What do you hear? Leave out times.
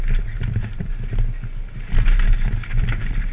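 Onboard sound of a downhill mountain bike ridden fast down a rough dirt track: a constant low rumble with the bike rattling and knocking over bumps and roots.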